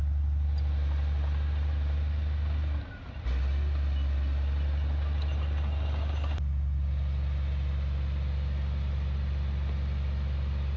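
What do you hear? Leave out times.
Heavy diesel earthmoving machinery running steadily, a deep constant drone.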